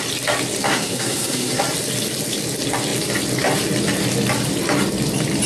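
Onions and garlic sizzling in hot oil in a pan, with a spatula scraping and stirring them in short strokes about once or twice a second. Under the sizzle runs a low steady drone from an airplane passing nearby.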